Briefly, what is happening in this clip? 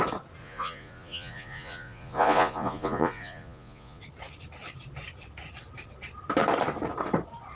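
Hands sloshing and rubbing slate pencil sticks in a basin of water while washing them.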